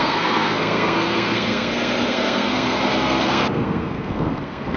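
Loud, steady engine drone with a rushing noise over it, cutting off abruptly about three and a half seconds in. A quieter rumble follows.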